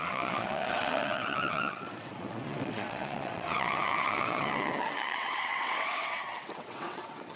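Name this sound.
race car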